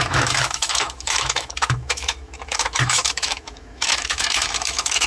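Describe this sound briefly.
Hard plastic parts of a Tobot transforming toy car clicking and clacking as they are twisted, folded and snapped into robot form.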